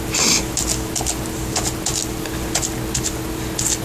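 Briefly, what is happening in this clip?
Soft, irregular clicks and taps of a foam dauber brush being stamped onto a damp paper towel laid over wax paper.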